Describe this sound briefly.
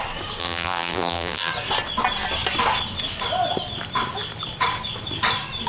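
Chickens clucking, with a metal spoon scraping and tapping on the shell of a roasted softshell turtle in short strokes.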